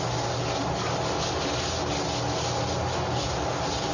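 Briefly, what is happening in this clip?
Hands rubbing lotion into the skin of the legs: faint, repeated soft rubbing strokes.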